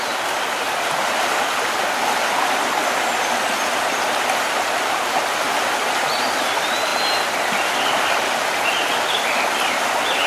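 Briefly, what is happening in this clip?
Steady rushing of a flowing creek.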